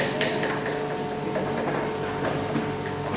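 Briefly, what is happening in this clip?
A utensil stirring in a small bowl.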